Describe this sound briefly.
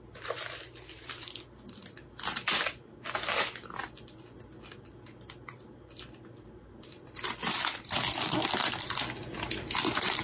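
Plastic packaging bag of a magic-sponge set crinkling as it is picked up and handled.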